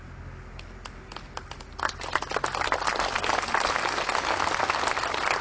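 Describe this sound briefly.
Crowd applauding.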